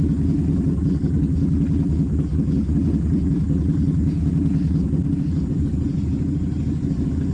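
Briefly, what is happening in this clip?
ATV engine idling, a steady low engine note with no revving.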